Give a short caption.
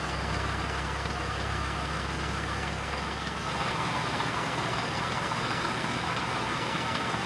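Heavy diesel truck engine sound running steadily.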